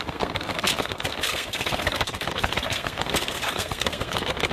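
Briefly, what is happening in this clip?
Lump charcoal poured from its bag into a steel chimney starter: a dense clatter of chunks rattling against the metal and each other.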